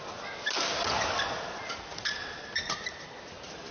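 Badminton rackets striking a shuttlecock in a fast doubles rally: several sharp hits, some less than half a second apart, with short high squeaks of shoes on the court.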